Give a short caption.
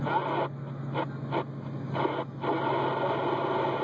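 Truck's engine droning steadily in the cab while driving.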